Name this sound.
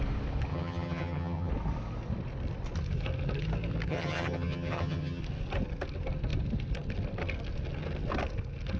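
bicycle tyres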